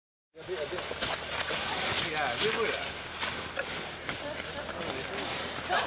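After about half a second of silence, faint distant voices with scattered small clicks and knocks.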